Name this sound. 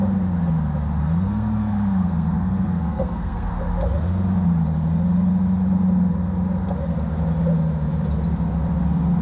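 buggy engine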